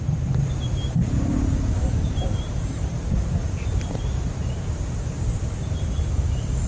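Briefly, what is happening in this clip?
Lioness growling low, a warning at a spotted hyena standing close by.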